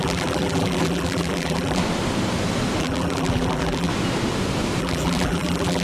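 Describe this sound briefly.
Hurricane Ida's wind and rain, a steady loud rush with no break.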